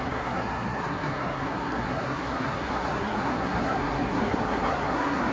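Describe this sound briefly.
Steady road traffic noise, a low rumble of passing vehicles.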